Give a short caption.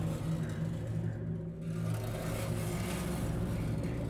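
Low, steady rumbling drone from a horror soundtrack, with a few sustained low tones holding throughout.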